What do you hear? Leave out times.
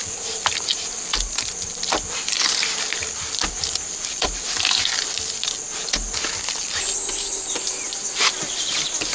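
Steady high-pitched insect drone.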